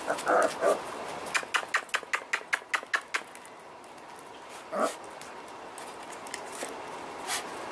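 Puppies whimpering and yipping in short high cries, with one more rising whimper past the middle. About a second in comes a rapid, even run of about ten sharp clicks, five a second, louder than the cries.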